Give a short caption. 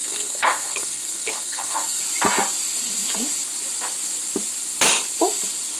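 Cauliflower rice and butter frying in a nonstick pan, sizzling steadily. A dozen or so short sharp clicks and knocks come through it.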